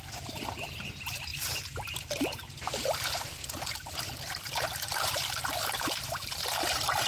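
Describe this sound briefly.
Hands splashing and sloshing in shallow muddy water, groping through the mud in short irregular splashes and trickles, busier in places, over a steady low hum.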